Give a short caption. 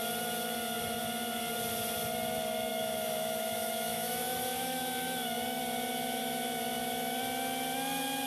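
FPV drone's electric motors and propellers whining steadily, the pitch rising and falling several times as the throttle changes.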